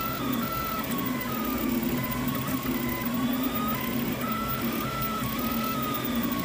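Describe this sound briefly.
Delta 3D printer printing: the stepper motors give a whine that shifts up and down in pitch as the print head changes moves, over a steady hum.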